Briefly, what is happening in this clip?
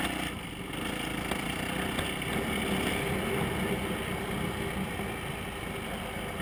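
Dirt bike engine running as the bike rides along a dirt trail.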